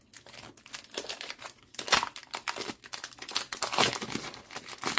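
Foil Pokémon booster pack wrapper crinkling and being torn open by hand, a dense, irregular crackle.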